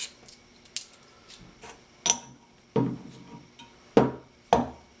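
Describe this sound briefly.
Steel bolts, washers and nuts clinking and perforated steel tubing knocking against the table as the hardware is fitted together by hand.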